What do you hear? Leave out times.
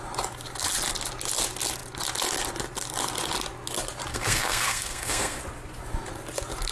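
Foil trading-card pack wrappers crinkling and tearing as packs are ripped open, with cards rustling in the hands. Irregular rustles and rips, several louder ones spread through.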